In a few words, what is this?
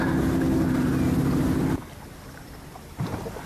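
boat motor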